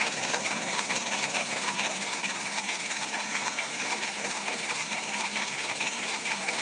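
Freshly rebuilt 427 big-block Chevrolet V8 being turned over at about 300 RPM by an electric run-in machine, not firing. It runs steadily and evenly, with fast fine ticking and a constant hum underneath.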